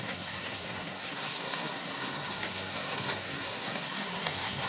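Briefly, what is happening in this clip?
Kubota crawler combine harvester's diesel engine running steadily with a dense mechanical drone.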